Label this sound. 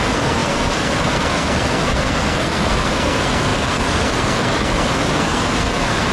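waterfall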